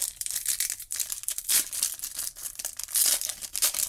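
Foil wrapper of a Panini Donruss Optic basketball card pack being torn open and crinkled by hand: irregular crackling with a few sharper, louder rips, the biggest about one and a half seconds in and again near the end.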